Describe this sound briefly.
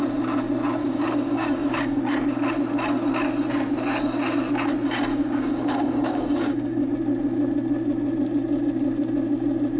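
Craftsman Utility Sharpener's electric motor humming steadily, with three spells of steel grinding against its stone wheel as a chipper blade is held to it.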